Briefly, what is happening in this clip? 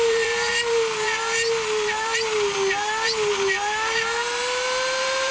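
A Dremel rotary tool running at high speed with a steady whine while it cuts a hole in the motorcycle's plastic fairing trim.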